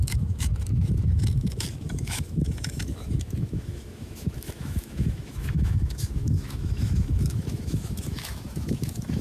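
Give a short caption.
Sand being dug out of a trench by hand and with a small spade, irregular scrapes, scoops and soft thuds.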